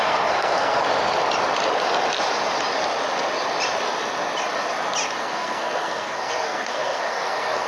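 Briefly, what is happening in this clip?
Open-square city ambience.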